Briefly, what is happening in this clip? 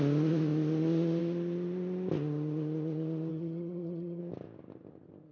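Fiat 124 Abarth Rally R-GT's 1.8-litre turbocharged four-cylinder engine under hard acceleration on three passes, its pitch climbing and dropping back at each upshift of the sequential gearbox.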